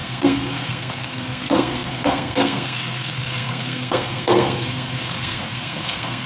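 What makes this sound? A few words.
frying food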